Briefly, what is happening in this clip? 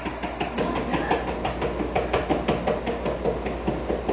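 A utensil beating in a mixing bowl.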